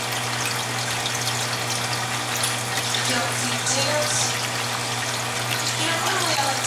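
Aquarium water bubbling and trickling from an air stone: a steady, even hiss over a constant low hum.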